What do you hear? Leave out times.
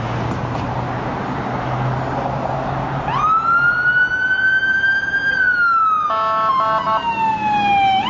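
Traffic and engine rumble.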